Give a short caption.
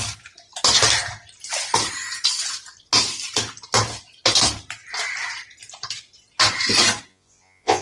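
Steel spoon stirring a wet mix of potatoes, chickpeas and chopped vegetables in a stainless steel platter.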